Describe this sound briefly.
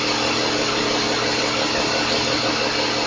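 Pressure washer motor running steadily.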